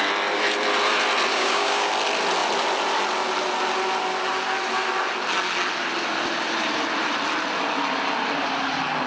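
Several late model stock cars' V8 engines running at racing speed around a paved oval track, a steady, dense engine drone whose pitch sags and climbs gently as the cars circle.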